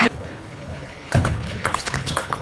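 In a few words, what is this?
table tennis ball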